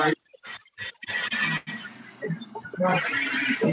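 Indistinct, muffled voice sounds and rough noise coming over a video-call connection, with a brief voiced utterance near the start and uneven, garbled sound through the rest.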